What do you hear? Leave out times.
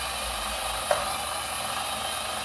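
Motorized treadmill running steadily, its motor whining over the hiss of the moving belt.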